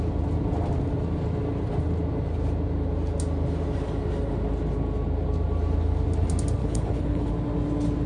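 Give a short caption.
Mercedes-Benz O 405 N2 city bus, heard from on board.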